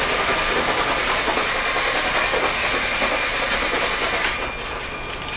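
LEGO EV3 omni-wheel robot driving across a wooden floor: its motors whirring and wheels rolling in a steady hiss-like noise that eases off briefly about four and a half seconds in.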